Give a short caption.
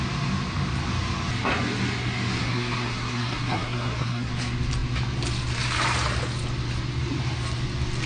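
Steady low mechanical hum, with a few light clinks and scrapes over it.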